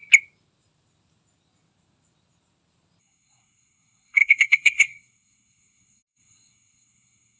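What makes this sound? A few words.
bulbul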